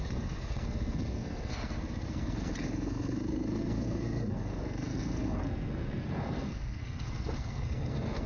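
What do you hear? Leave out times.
Enduro dirt bike engine running as it is ridden along a rough forest track, rising and falling with the throttle, heard close from the bike itself.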